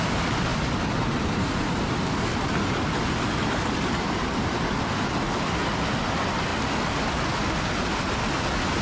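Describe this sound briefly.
Ocean surf breaking and washing up the beach: a loud, steady rushing noise.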